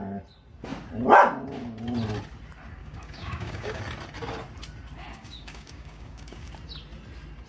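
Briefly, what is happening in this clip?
German Shepherd barking in short, loud bursts.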